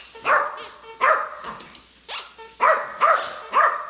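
Small dog barking repeatedly: about eight short, sharp barks, roughly two a second, with a brief pause in the middle.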